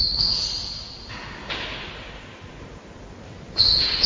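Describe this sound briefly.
A rackets rally: the hard ball struck by the rackets and hitting the walls, each hit echoing around the court, with short high squeaks from the players' shoes on the floor.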